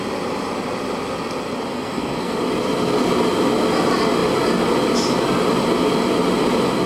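Steady rushing noise of a gas stove burner under a pan of watery curry coming to the boil, getting louder about two seconds in.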